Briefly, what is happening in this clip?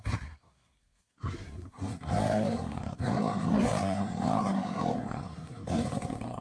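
Big cat growling and roaring in long, rough bouts.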